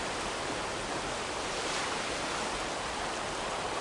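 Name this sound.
river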